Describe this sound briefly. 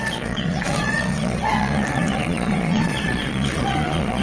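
Chickens clucking.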